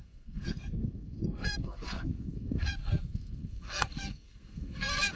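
Geese honking, a string of short honks that come faster and louder in the last couple of seconds as a flock closes in, over a steady low rumble.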